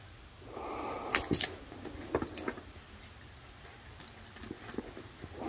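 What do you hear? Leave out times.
Basset hound puppy tugging and chewing a rope toy.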